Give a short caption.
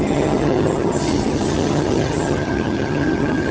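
Sydney Trains Tangara double-deck electric train pulling into an underground station platform, echoing off the tiled walls. A heavy rumble of its approach comes first.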